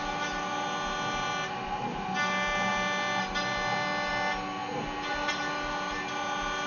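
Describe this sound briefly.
APSX Spyder desktop CNC mill running a facing program: a loud, steady whine from its stepper-motor axis drives.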